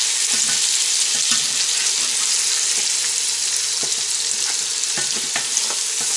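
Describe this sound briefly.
Potato cakes frying in hot oil in a skillet, giving a steady sizzle. Now and then a metal spatula clicks and scrapes against the pan as it works under a cake.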